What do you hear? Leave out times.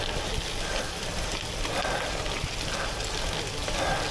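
Gravel bike tyres crunching and crackling over a loose gravel road, over a low rumble of wind on the microphone.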